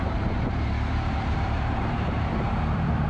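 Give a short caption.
An auto rickshaw's engine runs with a steady low drone under road noise as it drives through traffic.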